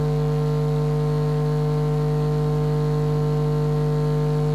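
Steady electrical mains hum, a low buzz with a ladder of higher overtones that holds unchanged throughout.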